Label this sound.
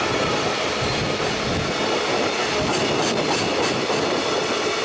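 freight train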